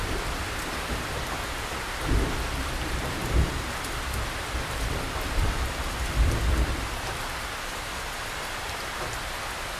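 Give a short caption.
Rain falling steadily.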